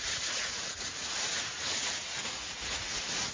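Mylar space blanket crinkling and rustling as it is crumpled and pushed between poncho poles, with a steady crackle that keeps on throughout.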